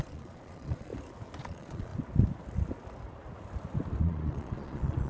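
Bicycle being ridden, with irregular low thumps and a few light clicks.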